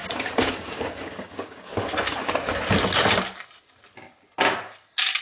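Cardboard packaging being handled and pried open: rustling and scraping with a few sharp knocks for about three and a half seconds. Then it goes quieter, with two short scrapes near the end as a wooden sword scabbard is drawn out of the box.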